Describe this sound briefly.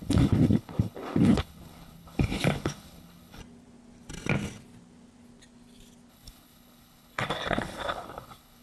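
Small-parts assembly handling.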